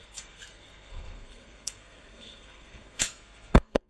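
Four sharp clicks or taps over faint room noise, the two loudest close together near the end.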